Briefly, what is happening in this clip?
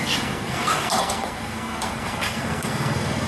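Cleaver chopping a quail on a wooden chopping block.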